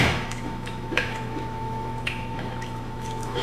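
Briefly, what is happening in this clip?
Seafood shells clicking and cracking as crab and mussels are picked apart by hand: a handful of sharp clicks.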